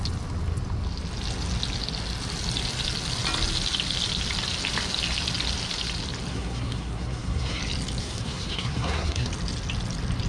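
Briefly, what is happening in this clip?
Battered fish nuggets frying in hot oil in a cast-iron skillet.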